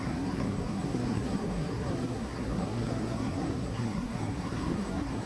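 Airbus A320 cabin noise on the landing approach: a steady, low rush of engine and airflow noise heard inside the cabin.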